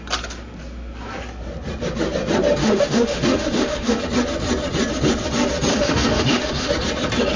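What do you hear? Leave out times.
Handsaw cutting off the protruding end of a maple dowel wedge set in the top of an axe handle. A few light knocks come first.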